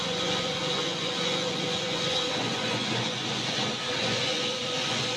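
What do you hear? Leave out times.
Plastic pelletizing line running: the dewatering unit and its electric motors give a steady hum and whine, under a dense hiss of freshly cut PP granules pouring from the chute into a steel bin.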